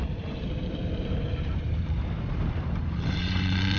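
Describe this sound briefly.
Toyota FJ Cruiser's 4.0-litre V6 engine pulling the truck along a dirt track over a steady rumble, its pitch rising and falling with the throttle.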